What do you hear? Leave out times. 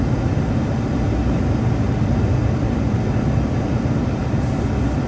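Steady low rumble and hiss of a car's interior with the engine idling while the car stands still.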